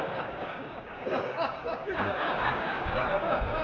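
Audience laughing and chuckling, many voices at once.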